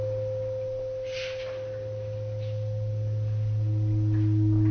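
Ambient drone soundtrack of sustained pure tones. A low steady tone holds throughout, while a higher tone fades away and a new middle tone comes in about four seconds in.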